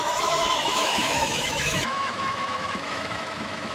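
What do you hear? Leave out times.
Small electric RC trail truck driving over dirt and tree roots: a thin motor and gear whine with scuffing, ticking and knocks from the tyres and chassis on the ground.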